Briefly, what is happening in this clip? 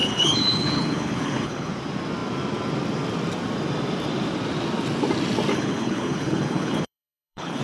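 Steady city street traffic.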